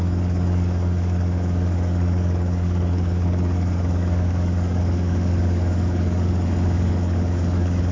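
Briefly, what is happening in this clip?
Light two-blade helicopter running on the ground with its rotor turning, heard from inside the cockpit: a loud, steady low drone that holds the same pitch throughout.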